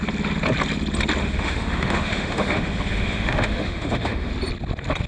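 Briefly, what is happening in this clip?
Wooden rowboat being rowed through choppy water: oars splashing and knocking irregularly, over a steady low rumble of wind on the microphone.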